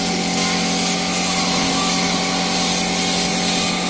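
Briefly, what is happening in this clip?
Suction-feed air spray gun hissing steadily as it sprays sealer, with a steady low hum underneath.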